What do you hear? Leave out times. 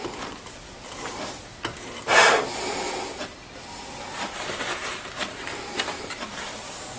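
A threading die cutting threads on a stainless steel shoulder-bolt blank, the lathe chuck turned by hand: a series of short scraping, rubbing strokes with small metallic clicks.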